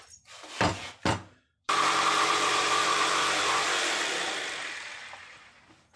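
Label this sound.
jigsaw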